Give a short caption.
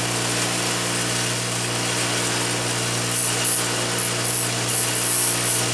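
Bench grinder running steadily while the steel tips of snap ring pliers are ground down against the wheel: a constant motor hum under a grinding hiss.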